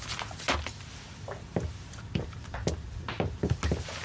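Footsteps of a person walking away across a room: a series of separate short knocks at an uneven walking pace.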